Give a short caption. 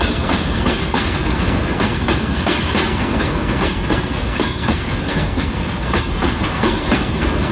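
Freight train of side-dump wagons rolling past close by: the steel wheels rumble and clatter over rail joints in a dense, steady run of clicks, with a thin steady ringing tone above the rumble.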